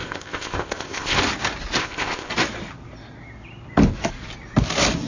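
Handling noise: scattered rustles and light clicks from an airsoft rifle being shifted in its cardboard packing box, then a sharp knock about four seconds in and a second one shortly after.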